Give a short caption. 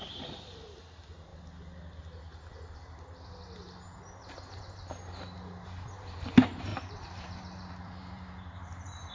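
Woodland birds chirping now and then over a steady low background hum.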